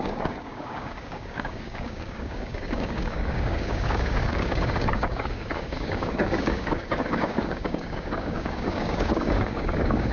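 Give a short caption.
Wind buffeting the microphone over the steady rattle and crunch of mountain-bike tyres and frame on a rough trail during a fast descent.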